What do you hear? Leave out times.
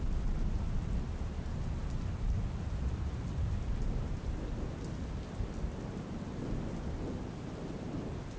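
Thunderstorm: steady rain falling, with thunder rumbling low.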